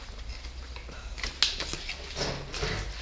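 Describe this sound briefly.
Paper letters rustling and being handled, with several short taps and clicks.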